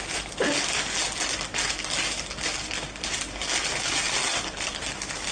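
Blind-box packaging crinkling and rustling in the hands as it is opened to get at the figure inside: a run of irregular crackles with a few louder ones.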